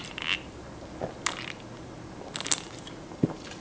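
A person drinking from a can of cola: faint sips and swallows, heard as a handful of short, soft clicks and gulps spread through the seconds.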